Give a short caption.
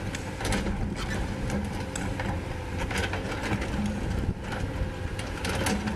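CAT 320D hydraulic excavator's diesel engine running steadily under digging load, with a constant drone. Irregular sharp knocks and scrapes of the bucket and rock are heard over it as it digs into breccia stone.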